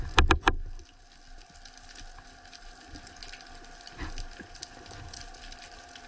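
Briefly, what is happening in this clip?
Underwater sound picked up through a camera housing on a freediving spearfisher: low water rumble and swishing as the diver moves, with a few sharp clicks and knocks.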